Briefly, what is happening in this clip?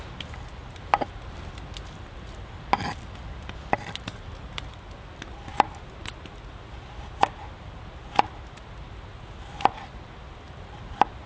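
Chef's knife cutting an onion on a wooden cutting board: scattered, irregular knocks of the blade striking the board.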